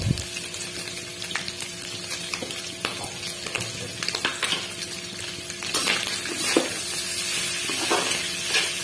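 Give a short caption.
Pork pieces sizzling and frying in mustard oil in a kadai, stirred with a metal slotted spatula that scrapes and clacks against the pan again and again over the steady sizzle.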